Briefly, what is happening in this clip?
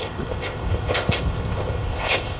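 A few faint clicks and knocks as a hand works in a drained CVT transmission oil pan, among its magnets, over a low steady hum.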